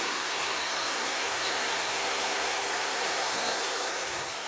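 SawStop 15-amp jobsite table saw running at full speed with its flesh-sensing brake switched off, the blade cutting through a foam board and a fake hand made of hot dogs and a hamburger. Near the end the motor's whine falls in pitch as the saw winds down.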